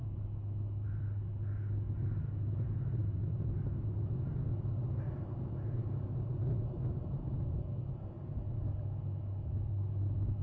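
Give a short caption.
A steady low rumble.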